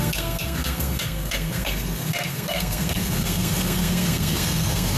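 Spaghetti squash being stirred and tossed with a wooden spoon in a hot frying pan, sizzling: a quick run of sharp clicks and knocks in the first couple of seconds, then a steady sizzle.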